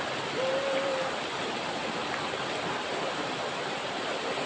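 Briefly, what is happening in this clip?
Steady rushing of a small waterfall pouring down a rock slide into a river pool.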